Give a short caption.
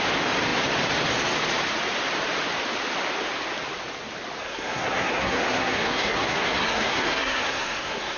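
Ocean surf.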